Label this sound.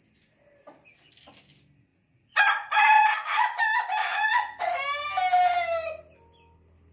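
rooster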